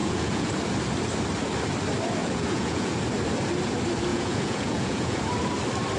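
Steady rushing of flowing water, even and unbroken, with faint wavering pitched sounds now and then.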